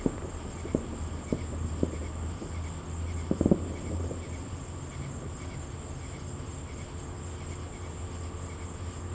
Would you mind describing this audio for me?
Soundscapes > Urban
AMBSea-Summer Dock at Mo's Landing on Little Lagoon Distant Fireworks, Crickets, Boats 10PM QCF Gulf Shores Alabama
The boat dock at Moe's Landing, 10PM on July 3rd, fireworks and watercraft in the distance. Crickets, frogs, distant passing traffic.